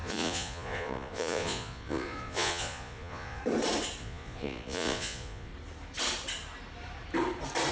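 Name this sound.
metal parts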